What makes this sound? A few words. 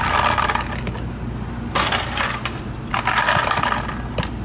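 ice cubes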